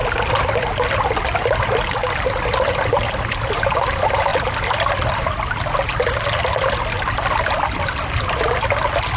The sound of a small stream of water
Zoom H2n MS +XY
Taitung City, Taitung County, Taiwan, 4 September 2014, ~15:00